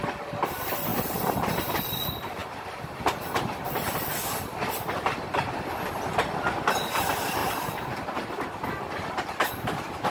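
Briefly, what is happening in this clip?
Rangpur Express passenger train running at speed round a curve, heard from an open carriage window.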